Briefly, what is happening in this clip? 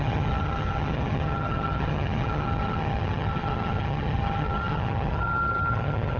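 Construction machinery's warning alarm beeping steadily as the track piece is hoisted, over the low rumble of a running engine.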